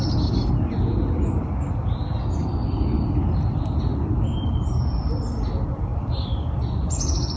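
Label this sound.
songbird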